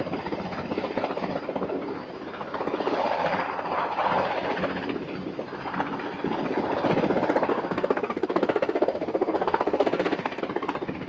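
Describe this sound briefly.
Helicopter hovering under a slung load, its rotor beating rapidly and steadily.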